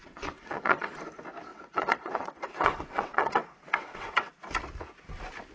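Quarter-sawn red oak tongue-and-groove flooring boards clacking and knocking against one another as an armload is gathered off a stack, with many irregular sharp knocks.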